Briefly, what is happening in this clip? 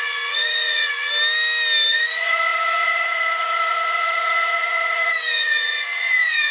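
DeWalt benchtop thickness planer running with a loud high whine. The pitch dips and wavers in several stretches as boards are fed through and the knives cut.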